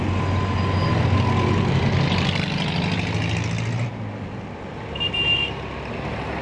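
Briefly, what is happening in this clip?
Busy street traffic: buses, cars and motorcycles running past with engine drone. Vehicle horns sound a few times.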